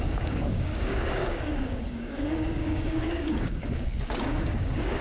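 Mountain bike's knobby tyres humming on a paved pump track, the pitch rising and falling as speed changes over the rollers and berms, over a steady low rush of wind on the microphone. Two sharp knocks about four seconds in, as the bike crosses a wooden berm feature.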